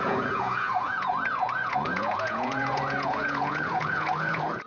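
Police patrol car siren in a fast up-and-down wail, about two and a half sweeps a second, cutting off just before the end.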